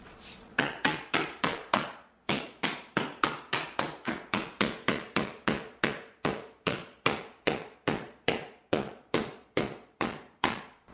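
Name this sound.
hammer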